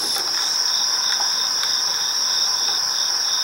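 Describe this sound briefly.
Night insect chorus of crickets.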